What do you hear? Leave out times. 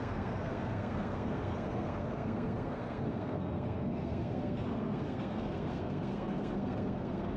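Big Thunder Mountain Railroad mine-train roller coaster running on its track, heard from a rider's car: a loud, steady noise of the train in motion.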